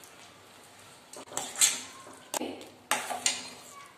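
Steel spoon scraping and knocking against a stainless steel pan while stirring gooseberries in sugar syrup: several short strokes starting about a second in.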